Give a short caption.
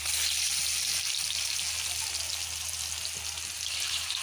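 Slices of steamed colocasia-leaf roll (rikwach) deep-frying in hot oil in a kadhai.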